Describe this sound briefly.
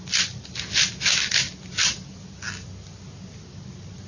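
Plastic 4×4 Rubik's cube being turned by hand: quick clacking layer turns in irregular bursts of several clicks, with short pauses between bursts.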